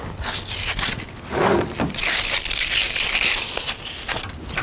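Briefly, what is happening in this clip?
Adhesive backing being peeled off a hook-fastener strip.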